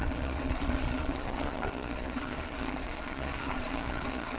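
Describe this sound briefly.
Mountain bike rolling along a dirt road: a steady rumble of tyres and wind on the microphone, with a steady hum and a couple of faint clicks early in the ride.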